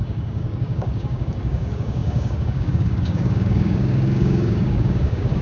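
Low motor-vehicle engine rumble that grows louder from about two and a half seconds in, its pitch rising slightly and then holding, as of a vehicle passing on the street.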